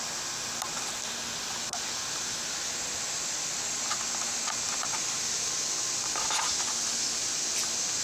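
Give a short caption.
Camcorder handling noise: scattered sharp clicks and taps as the camera is moved, over a steady hiss.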